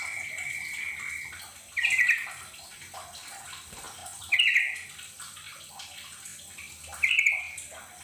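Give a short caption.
Yellow-vented bulbul (trucukan) calling.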